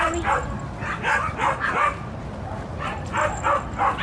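Miniature schnauzer barking in short, high-pitched barks: a quick run of several barks, a pause of about a second, then another run of barks.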